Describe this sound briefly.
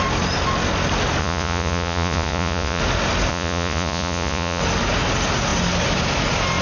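Diesel engines of a backhoe loader and a dump truck running steadily.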